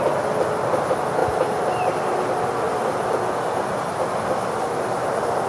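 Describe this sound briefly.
Steady rush of river water, with a faint high chirring of crickets in the background.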